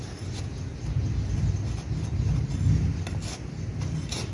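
Metal hand tool scraping and digging in potting soil in a pot while a rooted cutting is worked in, with a few light clicks. The sound is low and rough, louder in the middle.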